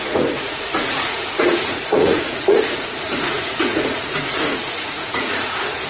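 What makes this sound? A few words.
frying food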